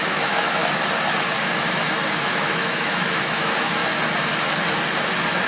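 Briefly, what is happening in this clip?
Steady fizzing hiss of carbon dioxide bubbling out of a foaming copper sulfate and sodium carbonate mixture as basic copper(II) carbonate precipitates.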